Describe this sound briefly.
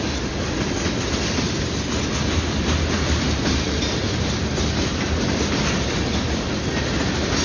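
Freight cars rolling past at a grade crossing: a steady rumble with wheels clicking over the rail joints.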